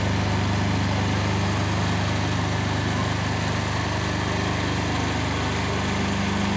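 Ride-on lawn tractor's engine running at a steady, unchanging pitch, a low even hum.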